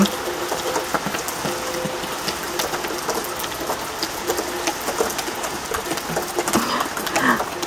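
Rain falling on a garden: a steady hiss with many separate drops ticking.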